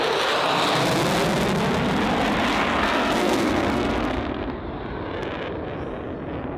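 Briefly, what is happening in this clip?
F-16 fighter jets passing with a loud jet-engine roar.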